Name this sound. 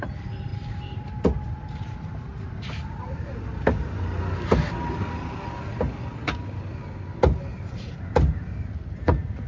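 vehicle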